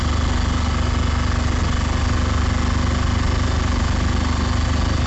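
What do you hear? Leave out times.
A vehicle's engine droning steadily, heard from inside the cab while driving.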